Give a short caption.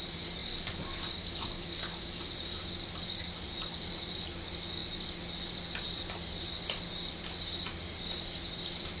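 Crickets chirring in a steady, dense high-pitched chorus on a late-summer night, with a faint steady low hum underneath.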